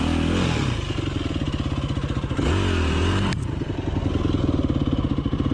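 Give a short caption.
Yamaha enduro dirt bike's engine being ridden hard, revving up and dropping back again and again through throttle changes.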